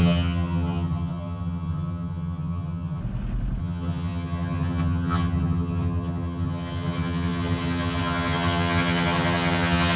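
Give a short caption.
Ford Focus 1.6 Zetec-SE four-cylinder petrol engine running at idle.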